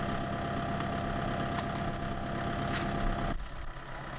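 Tractor diesel engine running steadily. About three and a half seconds in, the engine sound changes abruptly to a different, lower-centred note.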